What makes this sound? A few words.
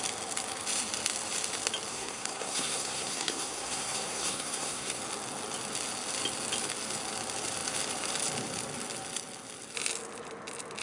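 food sizzling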